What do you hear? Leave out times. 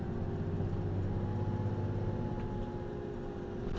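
Mercedes-Benz Citaro city bus idling at a stop: a steady engine rumble with a whine that slowly rises and falls in pitch.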